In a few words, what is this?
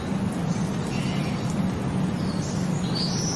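birdsong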